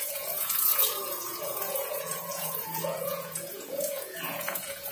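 Chopped shallots, garlic and curry leaves sizzling in hot oil in an earthen clay pot, a steady frying hiss.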